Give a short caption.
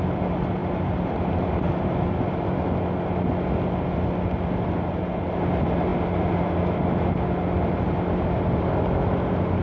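Yamaha MX King 150 single-cylinder four-stroke engine running through a modified aftermarket exhaust, held at steady revs while riding at speed, over wind rush.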